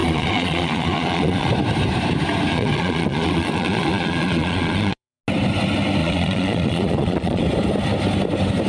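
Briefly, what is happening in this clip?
Combine harvester's engine running steadily under load, a loud continuous drone.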